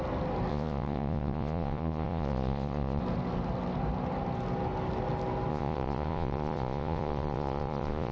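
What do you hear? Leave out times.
Mini jet boat's supercharged engine running steadily under way, with water rushing along the hull.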